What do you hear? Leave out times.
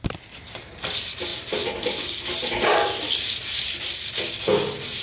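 400-grit wet-or-dry sandpaper rubbed by hand in rapid back-and-forth strokes over the painted front fender of a 2013 Kia Soul. It is scuffing the clear coat so the base coat will adhere.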